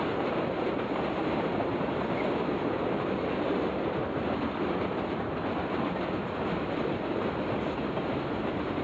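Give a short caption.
Freight cars rolling past on a bridge.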